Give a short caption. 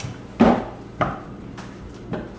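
Wooden boards knocking and clattering on a wooden workbench as they are handled and moved.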